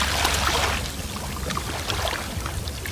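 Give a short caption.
Small, gentle waves lapping onto a sandy beach from a calm, glassy sea.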